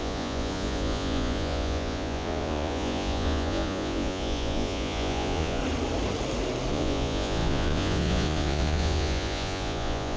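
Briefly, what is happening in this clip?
Street noise in the rain.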